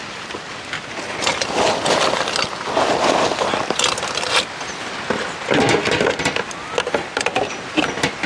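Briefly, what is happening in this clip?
Electric mixer grinder crushing Oreo biscuits to powder in its stainless steel jar: a few short pulses.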